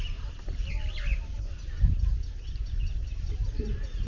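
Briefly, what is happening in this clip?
Wind buffeting the microphone in a steady low rumble.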